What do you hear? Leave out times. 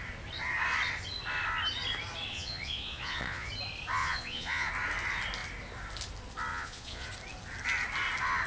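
Birds calling over and over in short, harsh calls.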